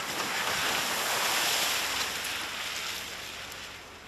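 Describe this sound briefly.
Ford F-150 pickup tires spinning and spraying gravel as the truck pulls away on a gravel lot.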